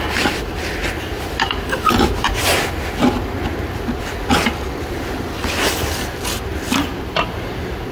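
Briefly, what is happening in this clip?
Flat-blade screwdriver prying and working a cover up off its studs: faint scattered clicks and scrapes, with a handful of sharper taps.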